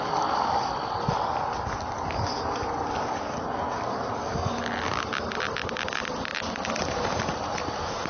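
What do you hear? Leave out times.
Crackling, scraping handling noise and footsteps from someone walking with a handheld phone.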